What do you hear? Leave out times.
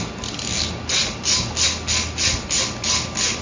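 Ratchet wrench swung back and forth to drive a valve spring compressor on a cylinder head, compressing an LS6 beehive valve spring.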